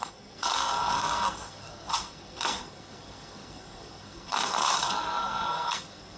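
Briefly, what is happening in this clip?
A small test loudspeaker wired by hand to the output terminals of a Wuzhi Audio ZK-APTX2 amplifier board.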